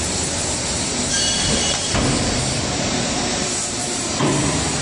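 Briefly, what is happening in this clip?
5000-ton hydraulic press running with a steady hum and hiss, with a few sharp metal knocks.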